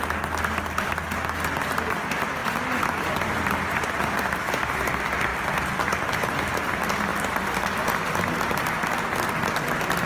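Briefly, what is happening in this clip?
Audience giving an ovation: many people clapping together in steady, dense applause.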